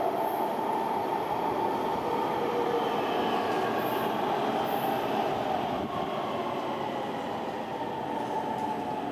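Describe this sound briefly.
1998 Breda A650 subway train pulling out of the station.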